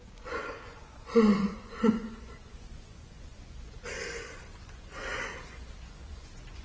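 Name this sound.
human gasps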